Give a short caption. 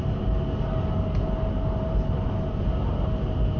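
Stockholm metro train heard from inside the carriage, running with a steady low rumble and electric motor whine.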